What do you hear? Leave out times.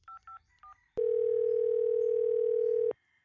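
A phone call's ringing tone as heard by the caller.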